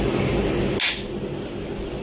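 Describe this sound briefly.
Plastic power adapter being handled and pushed into a wall socket with scraping and a few sharp clicks.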